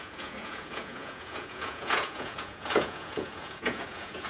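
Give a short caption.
Hand brace turning an auger bit to bore through a wooden lathe part: a long run of rapid, irregular clicks and creaks as the bit cuts and lifts shavings, with a few louder knocks.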